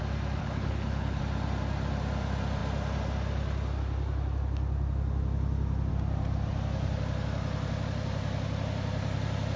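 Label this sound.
van engine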